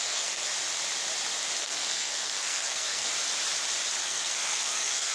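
Steady hiss of heavy rain mixed with the rush of a muddy floodwater torrent.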